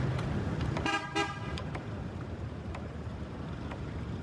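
A vehicle horn honks twice in quick succession about a second in, over steady street traffic noise.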